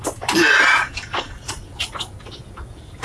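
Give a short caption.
Knocks and clunks of parts as a car's radiator cooling fan assembly is worked down into place in the engine bay.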